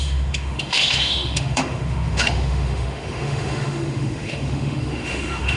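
A metal serving spoon clinking against a steel pan and a large aluminium pot, three sharp clinks with the first the loudest, over a steady low rumble of street traffic.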